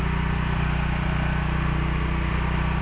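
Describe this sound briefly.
An engine on board a fishing boat running steadily, a low droning hum with no change in speed.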